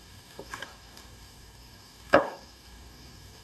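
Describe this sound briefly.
Knife chopping peppers on a cutting board: about a dozen separate knocks at uneven intervals, with crickets chirping steadily in the background.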